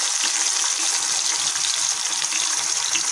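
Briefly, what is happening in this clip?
Shallots and whole spices frying in hot oil in a kadai.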